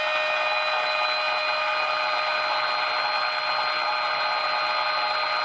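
AM radio's speaker playing the signal generator's steady modulation tone, with quite a bit of hiss and static, as the 455 kc IF stages are aligned with the RF gain turned down.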